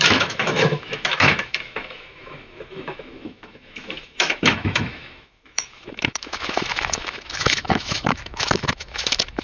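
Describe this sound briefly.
Irregular clicks, knocks and rustles of electrical cable being handled and fed by hand at a wall box.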